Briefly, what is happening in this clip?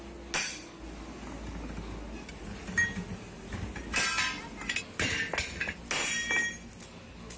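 Steel tools striking a steel truck wheel rim while a tyre is broken off it.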